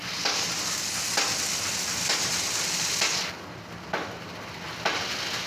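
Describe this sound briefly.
Paper bag making machine with window-film unit running.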